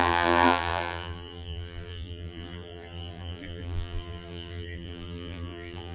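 A hand-thrown cast net hits the water with a short splash within the first second, the loudest sound here. After it, insects keep up repeated short high trills.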